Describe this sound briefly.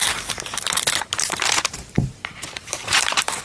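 Plastic wrapper of a Kracie Poppin' Cookin' candy kit crinkling and crackling as it is cut open with scissors and handled.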